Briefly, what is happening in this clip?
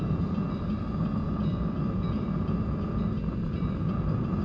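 Steam locomotive rumbling low and steady as it creeps toward a road crossing, with the crossing-signal bell dinging in an even, rapid rhythm above it.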